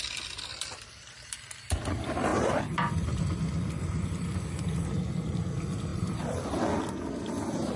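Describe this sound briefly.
Split oak logs knocking and clattering as they are stacked by hand onto cedar kindling in a rusty steel drum fire pit.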